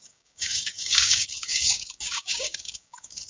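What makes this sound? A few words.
leaves rustling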